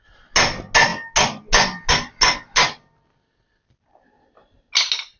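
Hammer striking steel hardware seven times in a quick, even run, about three blows a second, with a slight metallic ring: driving a shackle pin while fitting a cultivating disc to a Farmall 140. A brief metallic clatter about five seconds in.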